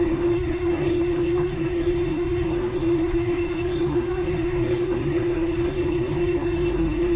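A steady hum at one pitch that does not change, with a faint soft tick about once a second.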